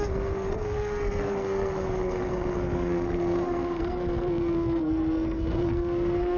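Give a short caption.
Superbike engine running hard at high revs, about 10,000–11,700 rpm, heard on board with wind rush. The pitch holds mostly steady.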